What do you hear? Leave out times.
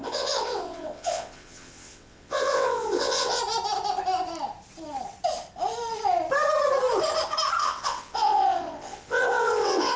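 A ten-month-old baby laughing hard in repeated bouts of high-pitched laughter.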